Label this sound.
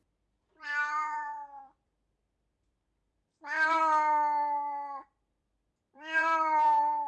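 cat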